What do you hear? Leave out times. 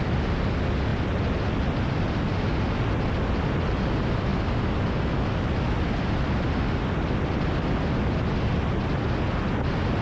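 Steady, loud rush of wind and engine noise from a microlight aircraft in flight, with no distinct engine tone standing out and no change in level.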